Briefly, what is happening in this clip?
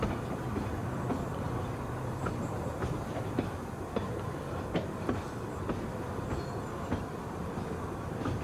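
Narrow-gauge train running along the track: a steady rolling rumble from the carriage with frequent clicks of the wheels over the rail joints.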